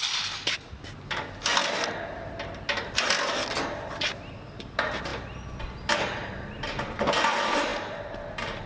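Thin sheet-metal grille panels of an outdoor AC condenser unit being worked loose and pulled off, with repeated clanks, rattles and scraping of metal on metal.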